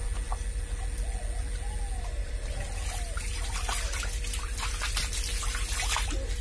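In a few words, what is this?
water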